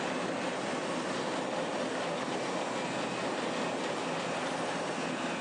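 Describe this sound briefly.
Rotary drum compost sieve running.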